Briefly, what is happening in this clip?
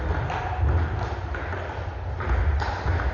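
Table tennis rallies: the celluloid ball clicking sharply off the rackets and the table in quick back-and-forth strikes, over a steady low hum.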